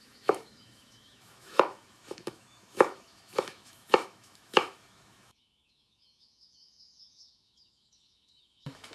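A kitchen knife chopping vegetables on a cutting board: single firm strokes at about one every half second to a second. The chopping stops about four and a half seconds in, leaving only faint high chirping.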